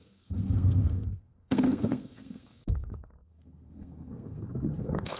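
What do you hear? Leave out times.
A run of objects dropped from height and smashing one after another: glass breaking and shattering, among other sharp impacts and pops.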